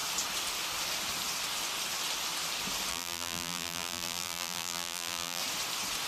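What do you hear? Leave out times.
Steady rain: an even hiss with light scattered drop patter.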